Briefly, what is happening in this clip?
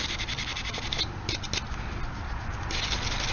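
Wire-bristle brush scrubbing a small steel rifle part, a rapid back-and-forth scratching that comes in several short spells. The part is being scrubbed clean of thick oil and powder residue.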